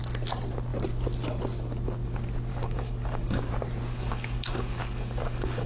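Close-miked biting and chewing of a bagel sandwich with lox, cream cheese and avocado: a bite at the start, then irregular soft crunches and wet clicks of chewing. A steady low hum runs underneath.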